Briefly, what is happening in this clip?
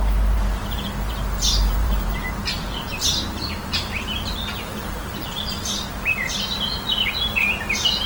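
Small songbirds singing: repeated high, quick chirps and twittering runs of notes, over a steady low background rumble.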